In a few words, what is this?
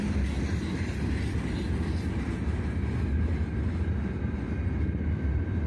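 freight train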